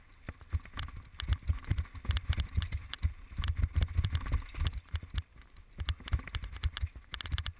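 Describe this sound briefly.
Mountain bike riding down a rough dirt singletrack, heard from on board: a constant clatter of knocks and rattles from the bike jolting over roots and rocks, over deep rumbling thumps.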